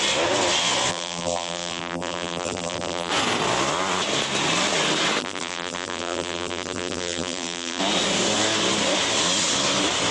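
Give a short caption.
Several sidecarcross outfits' motorcycle engines racing past on a dirt track, their engine notes rising and falling as they rev and shift.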